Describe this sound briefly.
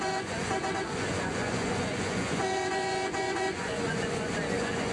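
Steady road and engine noise heard from inside a vehicle cruising on a highway.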